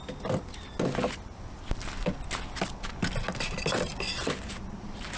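Fishing rods being set into the aluminium rod holders of a loaded beach cart: a series of irregular knocks and clatters as rod butts and reels hit the metal tubes.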